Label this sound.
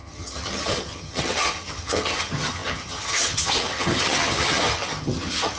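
plastic spools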